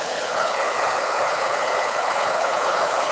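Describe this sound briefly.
Handheld hair dryer with a concentrator nozzle running, a steady airy rush that swells and eases a little as it is moved.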